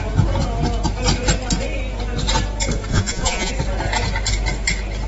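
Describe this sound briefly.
A table knife cutting baked basbousa (semolina cake) into pieces in a glass baking dish.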